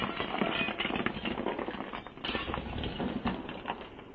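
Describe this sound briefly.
Car tyre rolling over and crushing colour-striped fluorescent light tubes: a dense crackle of glass snapping and shards crunching.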